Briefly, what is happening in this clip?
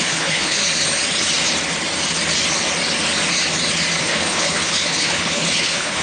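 Super Puma-family military helicopter running on the ground, its turbines and main and tail rotors turning steadily. It makes a constant high whine and hiss over a steady low hum, with no change in pitch or level.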